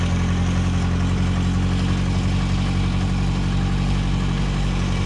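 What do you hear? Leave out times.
Small diesel vehicle engine running at a steady, even speed, a low drone heard from aboard the moving vehicle.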